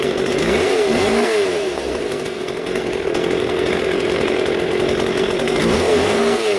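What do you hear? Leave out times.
McCulloch Pro Mac 610 two-stroke chainsaw running, revved up and down several times.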